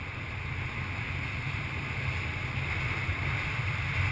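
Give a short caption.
Airflow rushing over the microphone of a paraglider pilot's harness-mounted camera in flight.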